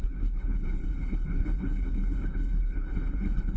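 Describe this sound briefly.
Steady rumble and rolling noise of a wheeled dog-mushing rig running on a paved road.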